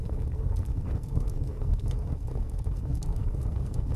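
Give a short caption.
Campfire burning.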